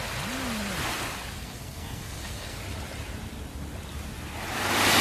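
Small sea waves washing up a sandy beach: a soft wash about half a second in, then a louder wave breaking and running up the sand near the end.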